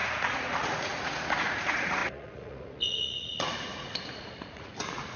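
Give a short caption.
Badminton rally.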